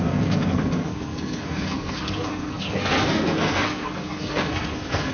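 Water running from a tap over hands being washed, getting louder for about a second roughly two and a half seconds in.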